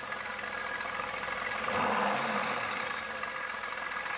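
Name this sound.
car exhaust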